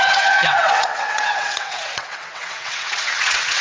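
A church congregation clapping, opened by a high, drawn-out cheer lasting over a second.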